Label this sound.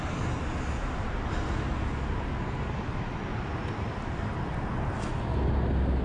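traffic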